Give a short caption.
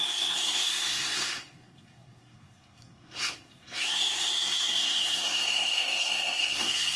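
Cordless drill boring into a wooden tomahawk handle: a few short trigger blips.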